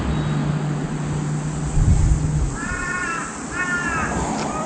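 A crow cawing twice, about three and four seconds in, over a low steady hum that stops about halfway through.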